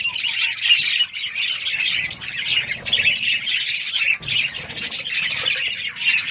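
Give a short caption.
A flock of budgerigars chattering and squawking, a dense, continuous twittering with no let-up.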